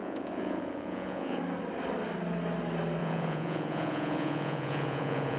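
The four Curtiss-Wright R-3350 18-cylinder radial engines of a Lockheed Super Constellation running in a low flypast, the engine note falling steadily in pitch as the aircraft passes overhead.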